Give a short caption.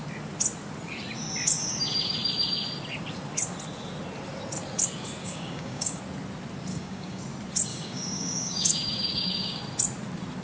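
Birdsong of small songbirds.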